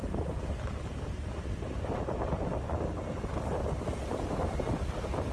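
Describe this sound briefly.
Wind noise on the microphone: a steady, fluttering rush of wind buffeting the mic as it moves along the street.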